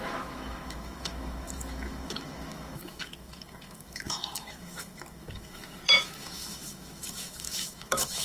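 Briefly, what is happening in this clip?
Close-miked eating of shaved-ice dessert (bingsu) with a wooden spoon: soft chewing and lip smacks, with a scatter of sharp clicks and taps.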